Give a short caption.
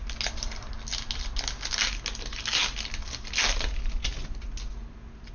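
A foil Pokémon booster pack wrapper being torn open and crinkled by hand.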